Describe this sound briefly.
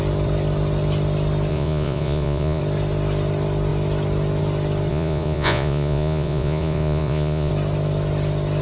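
A steady electric machine hum, like a running pump or blower, over trickling, pouring water.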